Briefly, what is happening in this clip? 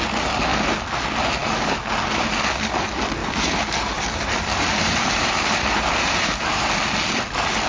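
A lathered mesh bath loofah squeezed and kneaded by hand in thick soap foam: steady wet squelching with a fine crackle of popping bubbles.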